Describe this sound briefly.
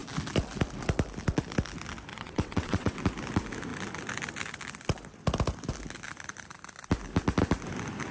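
Consumer fireworks going off in quick succession: many sharp bangs and crackling reports from rockets and aerial bursts.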